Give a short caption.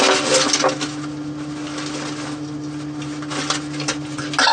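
Hands working inside a fabric changing bag: irregular rustling and small clicks and clatters as film and a metal pasta maker are handled out of sight, busier in bursts and quieter between. A steady low electrical hum underneath.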